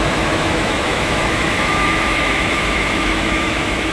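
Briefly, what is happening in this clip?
Indian Railways WAG-5HA electric locomotive hauling new LHB coaches past: a steady rumble and hiss of the train rolling on the rails.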